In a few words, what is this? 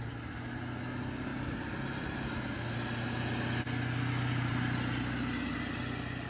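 vehicle engine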